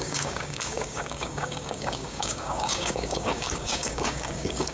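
A man chewing a mouthful of food, with irregular wet mouth clicks and smacks.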